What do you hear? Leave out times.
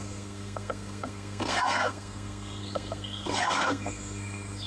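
A triangular file rasping across a hickory tomahawk handle, cutting a groove around the shaft.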